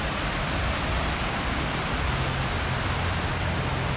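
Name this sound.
fountain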